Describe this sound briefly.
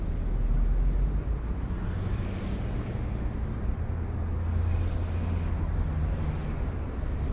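Road traffic at an intersection: a steady rumble of vehicle engines.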